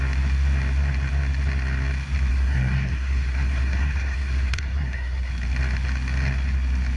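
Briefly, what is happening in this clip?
Snowmobile engine running steadily at cruising speed while travelling along a snow trail.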